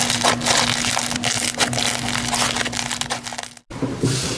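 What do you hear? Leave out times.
Sprinkle-covered slime being squeezed and kneaded by hand, crackling and crinkling with dense little pops.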